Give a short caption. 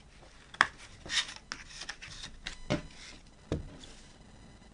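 A CD and its cardboard digipak being handled: the disc pressed into the tray and the card panels folded shut, giving sharp clicks and taps with short swishes of card sliding and rubbing.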